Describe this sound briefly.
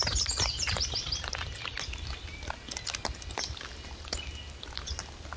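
A deer walking by close to the microphone.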